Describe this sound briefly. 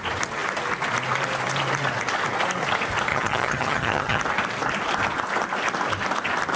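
Audience applauding.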